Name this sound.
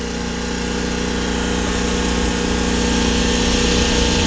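lawn mower engine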